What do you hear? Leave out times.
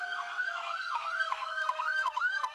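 Emergency-vehicle sirens sounding together: a rapid yelp with slower wails over it, growing steadily louder.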